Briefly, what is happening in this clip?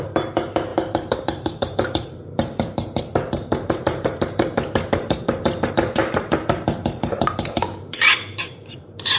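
A metal utensil beating raw eggs in a ceramic bowl, clinking against the bowl in a fast, steady rhythm.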